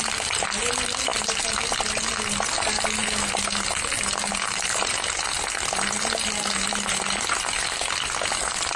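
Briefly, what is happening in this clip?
Small tabletop pot fountain: thin streams of water trickling from a tilted jug into a bowl and splashing into the basin below, a steady patter of fine splashes.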